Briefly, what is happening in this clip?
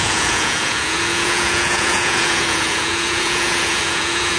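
Angle grinder with a sanding disc on a rubber backing pad, grinding the flat of a steel knife blade.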